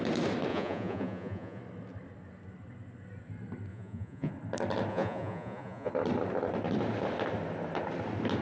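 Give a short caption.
New Year's fireworks going off across the city: sharp bangs and crackling bursts in clusters.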